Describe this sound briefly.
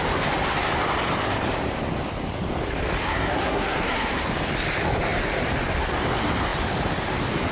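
Ocean surf: small waves breaking and washing up a sandy beach in a steady, gently swelling rush, with wind buffeting the microphone.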